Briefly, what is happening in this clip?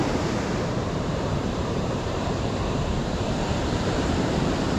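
Ocean surf breaking and washing onto the shore, a steady wash that swells now and then, with wind buffeting the microphone.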